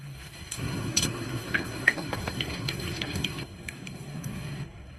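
A milky drink poured from a carton into a glass of ice cubes: the liquid runs in while the ice clicks and pings against the glass for about three seconds, starting just under a second in.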